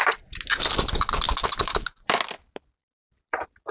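Two dice rattling and clattering as they are shaken and rolled: a dense run of clicks for about two seconds, then a few scattered clicks as they come to rest.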